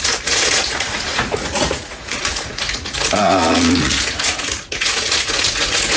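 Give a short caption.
Wrapper of a Funko Mystery Minis blind box crinkling as it is handled and torn open.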